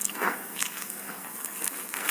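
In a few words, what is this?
clothing rustle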